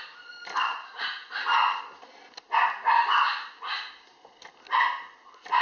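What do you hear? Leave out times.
Black toy poodle puppy barking and yipping in play as a hand tussles with it.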